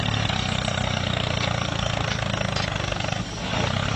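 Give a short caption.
Small motor of a toy tractor running steadily with a low hum as it drags a cultivator through sand.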